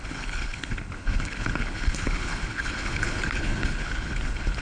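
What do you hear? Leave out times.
Skis scraping and hissing over packed snow on a downhill run, rising and falling in waves as the skier turns, with wind rumbling on the microphone and a few sharp clicks.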